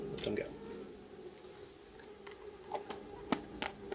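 Steady high-pitched chorus of crickets, an unbroken trill, with a light click about three and a half seconds in.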